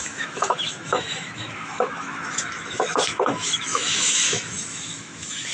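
The inside of a truck's steel wheel rim being scrubbed by hand: a rasping rub with several sharp knocks against the metal in the first few seconds.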